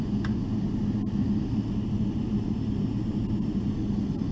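Steady low rumble and hum inside a Boeing 777-300ER's cabin as the airliner taxis slowly, its GE90 engines at idle.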